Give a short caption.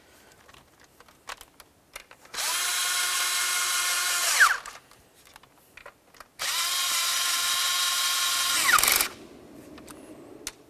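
Cordless drill/driver with a socket running intake manifold bolts down, one bolt at a time.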